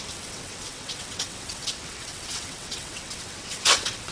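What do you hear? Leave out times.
Cardboard trading cards handled and flipped through by hand: scattered light clicks and taps of card edges.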